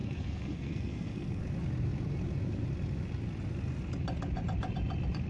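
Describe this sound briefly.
A machine running with a steady low drone.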